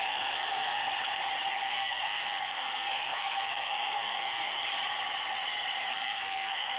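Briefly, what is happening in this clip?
Hair dryer running steadily, a constant motor whir with a held mid-pitched tone.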